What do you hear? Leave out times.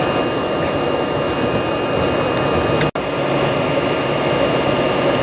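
Steady running noise of a passenger train heard from inside the carriage, a rumble with a low hum and a faint high whine.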